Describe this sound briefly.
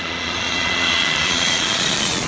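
Twin-engine jet airliner on final approach.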